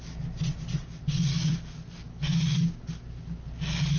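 Felt-tip marker strokes rasping across paper: three strokes of about half a second each, roughly a second apart, shading in a curved shape.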